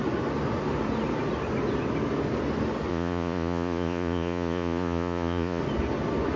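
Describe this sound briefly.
1996 Bard 3-ton wall-hung heat pump running steadily in cooling mode, its compressor hum under the steady rush of the condenser fan.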